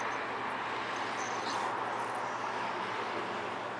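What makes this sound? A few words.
traffic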